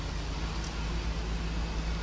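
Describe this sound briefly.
Road and running noise from a moving vehicle.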